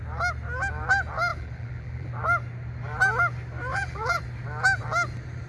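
Canada geese honking: about a dozen short, arching honks in loose bunches, over a steady low rumble.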